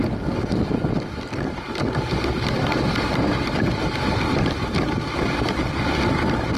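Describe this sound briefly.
Dog sled moving along a snowy trail: a steady rushing of the runners over snow, mixed with wind on the microphone. Short knocks from the sled are scattered through it.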